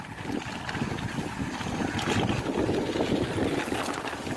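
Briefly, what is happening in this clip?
Wind buffeting the microphone while a bicycle rolls along a bumpy dirt trail, with scattered knocks and rattles from the bike over the ruts.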